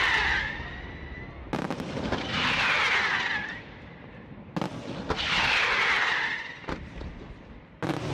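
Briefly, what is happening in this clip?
Aerial firework shells bursting.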